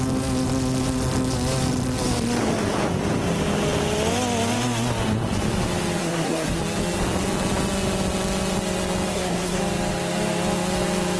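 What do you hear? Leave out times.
Drone motors and propellers whining, picked up by the drone's own onboard camera.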